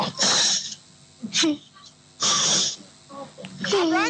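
A person's voice in loud, breathy bursts: one at the start and another about two and a half seconds in, with short voiced sounds between.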